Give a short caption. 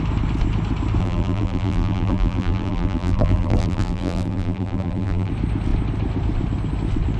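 Small motorcycle engine running steadily at low speed along a bumpy dirt track.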